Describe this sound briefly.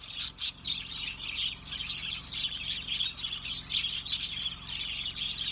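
A large flock of budgerigars chattering continuously, a dense mass of overlapping calls with many short sharp chirps.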